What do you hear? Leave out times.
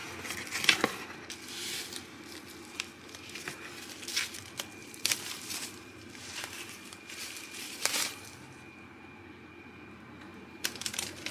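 Cardboard mailer box being opened and a paperback unwrapped from bubble wrap and a plastic sleeve: plastic and cardboard crinkling and rustling in irregular handling bursts.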